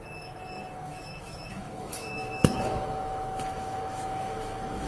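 Lift car running, heard from inside the car: a steady mechanical hum, with one sharp click about halfway through, after which a steady tone in the hum grows louder.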